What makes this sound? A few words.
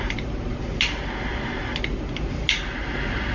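gas torch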